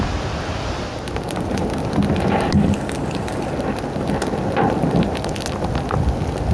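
Littoral steam explosions where lava meets seawater on a collapsing lava bench: a steady hiss with many sharp pops and crackles of bursting spatter, thickening about a second in, with several louder cracks among them.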